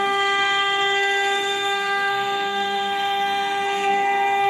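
Acctek CNC router spindle whining at a steady, even pitch as its bit mills out a rectangular pocket in a board.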